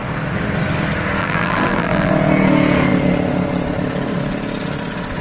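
Motorcycle engine running at cruising speed while riding along a road, with wind and road noise; the sound swells louder for a couple of seconds about two seconds in.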